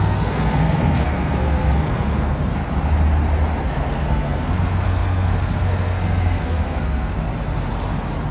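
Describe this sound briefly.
City street traffic: cars driving past on the road beside the sidewalk.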